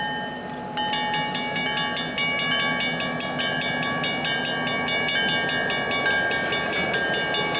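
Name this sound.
train crossing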